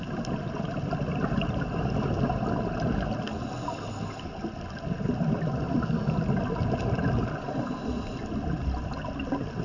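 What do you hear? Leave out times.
Underwater sound picked up through a GoPro housing: a steady low gurgling rumble.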